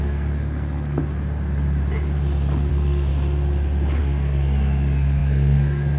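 A heavy engine running steadily with a low hum. About three and a half seconds in, its pitch shifts as the load changes.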